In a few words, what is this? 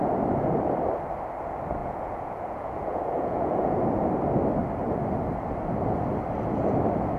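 wind noise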